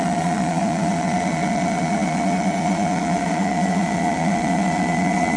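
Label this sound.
washing machine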